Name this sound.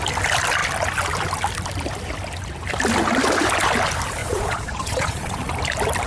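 sea waves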